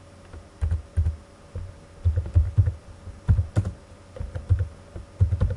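Typing on a computer keyboard: irregular keystrokes in short runs with brief pauses, starting about half a second in, each key press giving a dull thump.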